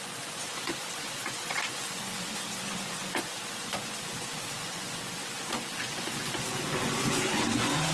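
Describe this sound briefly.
Scattered light clicks and taps as a homemade plastic sliding seeding board and a cell tray are set down, slid and lifted.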